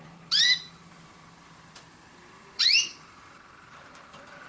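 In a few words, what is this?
canary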